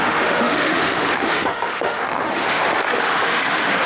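Ice hockey play: a steady scraping hiss of skate blades on the ice, with a few sharp clacks of sticks and puck, the clearest about one and a half and two seconds in.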